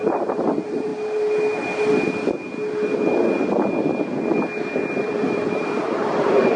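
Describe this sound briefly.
Boeing 737 MAX 8's CFM LEAP-1B turbofan engines running: a roar of jet noise with a steady low hum and a thin higher whine, broken off and resumed several times by abrupt cuts.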